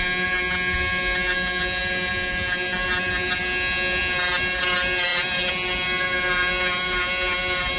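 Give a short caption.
Budget handheld electric nail drill running steadily with a thin motor whine while its needle-shaped bit works along the edge of a fingernail.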